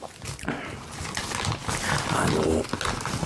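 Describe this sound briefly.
A plastic potato-chip bag and a plastic glove crinkling as a hand rummages in the bag close to the microphone.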